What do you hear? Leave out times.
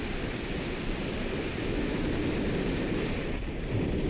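Steady low rumble of wind buffeting an action camera's microphone, from the airflow of a paraglider in flight.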